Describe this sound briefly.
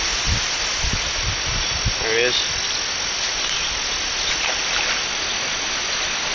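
Steady high-pitched chorus of summer insects in the grass.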